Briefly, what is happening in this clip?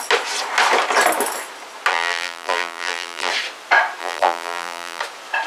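Cat clawing and batting at a cardboard beer case: a string of sharp, irregular crackling scrapes and taps.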